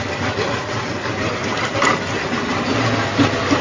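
Steady low background rumble with a couple of faint knocks.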